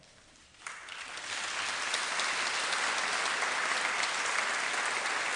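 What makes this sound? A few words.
applause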